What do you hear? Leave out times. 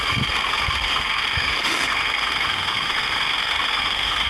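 OO gauge Class 37 model diesel locomotive running light along the track, a steady high-pitched drone with fainter hum beneath it. Irregular low thumps come and go throughout.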